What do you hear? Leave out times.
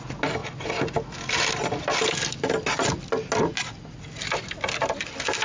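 Machete knocking and chopping at split green bamboo pipes: irregular sharp cracks and knocks, with a few bursts of rapid cracking and scraping as the blade works along the inside of the split pipe.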